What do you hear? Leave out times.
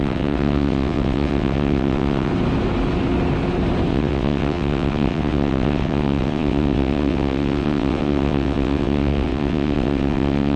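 Motorcycle engine running at a steady, unchanging pitch while cruising at highway speed, with wind rushing over the microphone.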